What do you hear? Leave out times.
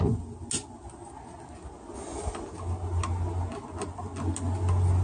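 Small torque wrench and socket tightening bolts on the plastic solenoid lead frame of a ZF 6HP26 transmission: a series of sharp, irregularly spaced clicks, about ten in all.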